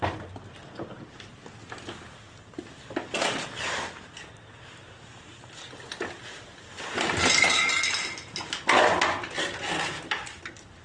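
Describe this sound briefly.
Footsteps crunching over rubbish and broken glass on a tunnel floor, with irregular clinks, scrapes and clatters as debris shifts underfoot.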